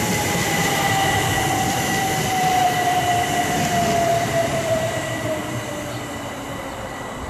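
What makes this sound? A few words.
train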